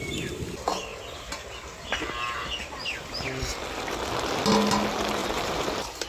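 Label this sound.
cow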